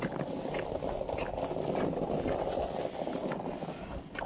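Footsteps on bare lake ice, a run of short sharp knocks over a steady rushing noise of wind on the microphone.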